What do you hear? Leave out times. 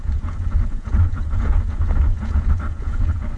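Mountain bike descending a rough, rocky dirt trail, recorded on a bike-mounted action camera: steady wind buffeting the microphone with continuous rattling and clattering of the bike over stones.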